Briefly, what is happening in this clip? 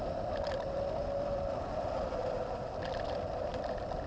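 Trek Top Fuel 9.8 full-suspension mountain bike coasting downhill on a paved and gravel lane: steady rolling noise with a buzz whose pitch drifts slowly with speed. A few sharp knocks from bumps are heard.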